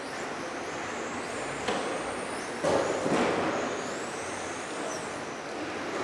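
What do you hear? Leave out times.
Several 1:10 electric RC touring cars racing on carpet: high-pitched motor whines gliding up and down as they accelerate and slow, over a steady rush of noise.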